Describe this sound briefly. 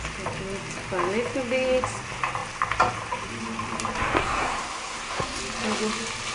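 Wooden spoon stirring and scraping frying onions and garlic-ginger paste in a non-stick pot: a steady sizzle under repeated clicks and knocks of the spoon against the pan.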